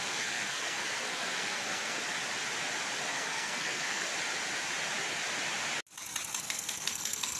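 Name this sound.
impact wrench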